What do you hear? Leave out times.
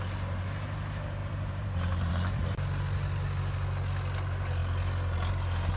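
Small crawler bulldozer's diesel engine running steadily under load as it pushes dirt, its low note stepping up and down a few times, with occasional short knocks.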